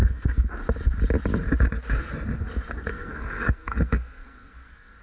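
Close thumps, knocks and scraping of a caver crawling over the rock and gravel of a cave passage, body and gear knocking against the camera; the knocking stops about three and a half seconds in.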